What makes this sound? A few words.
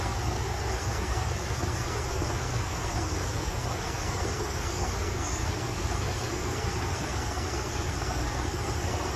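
stream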